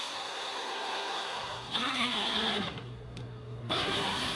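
Skilsaw sliding miter saw cutting an aluminum extrusion, a steady noisy whine. About two seconds in, a cordless drill runs in two short bursts as it drives a tap to thread the center hole of the extrusion.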